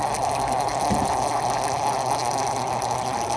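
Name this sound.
clay pebbles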